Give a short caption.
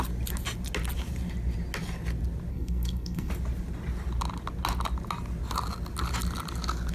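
Small plastic clicks and crinkling as a sealed plastic cup of cranberry sauce is handled and opened, with a fork tapping against plastic.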